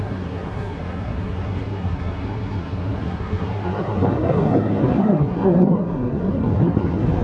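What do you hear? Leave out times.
Thunder rumbling in a storm over a city.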